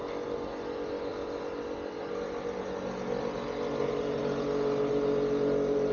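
Street traffic with a steady engine hum that gets somewhat louder in the second half.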